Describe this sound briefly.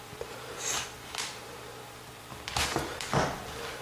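Alligator clip leads being handled and clipped onto a small computer cooling fan's wires, giving a few short sharp clicks.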